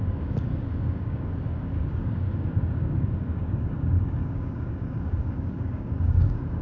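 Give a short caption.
Car road noise heard from inside the cabin while driving: a steady low engine and tyre rumble.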